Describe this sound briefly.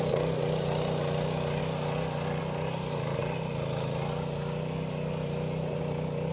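A 7 hp power weeder's small single-cylinder engine running steadily while it tills soil.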